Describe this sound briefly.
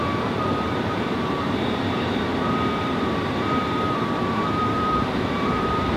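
Steady jet aircraft engine noise.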